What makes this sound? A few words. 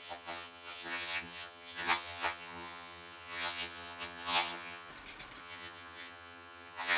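paper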